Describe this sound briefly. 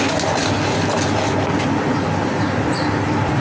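Small wire hand whisk stirring thick cake batter in a plastic bowl: steady soft scraping and churning with a few faint ticks of the wires against the bowl, over a low steady hum.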